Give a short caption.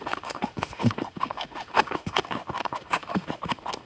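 Tabby cat sucking on a baby bottle's rubber nipple, a quick, irregular run of wet clicks and smacks from its mouth and tongue as it nurses.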